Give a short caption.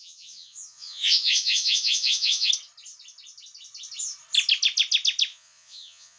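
Bar-winged prinia (ciblek) calling.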